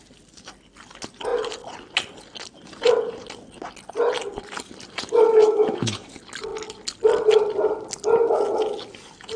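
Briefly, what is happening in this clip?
Close-miked eating: a man chewing Egyptian hawawshi, baladi bread baked with spiced minced meat.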